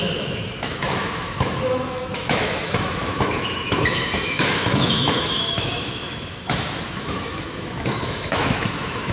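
Badminton doubles rally: sharp racket-on-shuttlecock hits every second or two, with court shoes squeaking on the floor and footsteps between shots.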